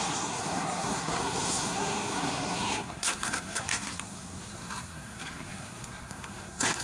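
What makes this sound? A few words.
model rocket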